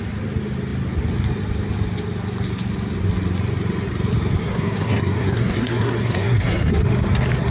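A steady engine hum, like a motor vehicle idling, growing a little louder in the second half.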